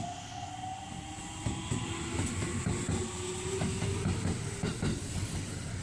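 Aichi Loop Railway 2000 series electric train pulling away from the station. Its motor whine rises slowly in pitch as it accelerates, while the wheels click over the rail joints, the clicks coming sharper and more often from about halfway through.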